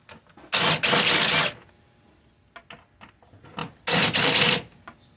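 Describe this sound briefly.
Ridgid cordless driver with a 10 mm socket running in a short burst.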